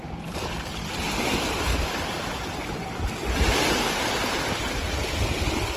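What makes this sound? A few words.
boat wake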